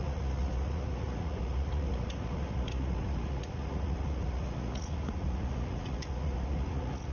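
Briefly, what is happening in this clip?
Steady low hum of shipboard machinery.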